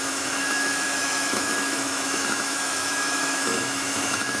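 Handheld electric mixer running at high speed, its twin beaters whisking egg and sugar batter in a glass bowl: a steady motor hum with a thin high tone. This is the sponge-cake stage of beating the eggs and sugar until the batter turns pale and light.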